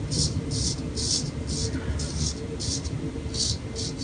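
Straight razor scraping through about three days of stubble in short strokes: a faint, dry rasp about twice a second.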